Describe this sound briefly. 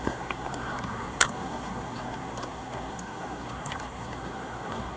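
A person chewing banana.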